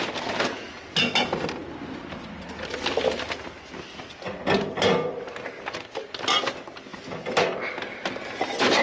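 Ceramic plant pots being handled in a wire shopping cart: irregular knocks and clinks against the metal mesh, with rustling.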